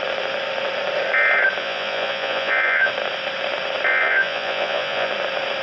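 Weather alert radio speaker playing the SAME end-of-message data code: three short, buzzy bursts about a second and a half apart, over steady radio hiss. The bursts mark the end of the tornado warning broadcast.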